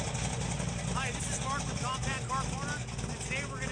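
A man talking from about a second in, over a steady low rumble.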